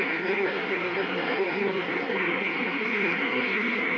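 Lionel GE Evolution Hybrid model locomotive's onboard sound system playing its diesel engine sound at RPM level 4, running steadily through the model's speaker while the rear radiator fans spin.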